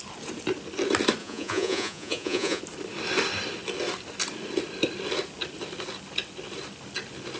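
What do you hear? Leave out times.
A person chewing a mouthful of crunchy Sour Patch Kids cereal.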